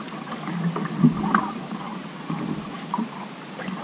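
Canoe being paddled across a lake: water swishing and lapping against the hull, with a few small splashes and knocks.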